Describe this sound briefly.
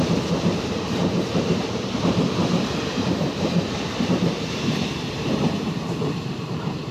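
Passenger coaches of an express train passing at speed: a loud, continuous rumble and clatter of steel wheels on the rails.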